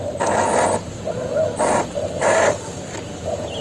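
Scale RC crawler truck's small electric motor and gears whining faintly in short spurts of throttle, tyres scrabbling on loose dirt, as it fails to climb a steep bank and tips over.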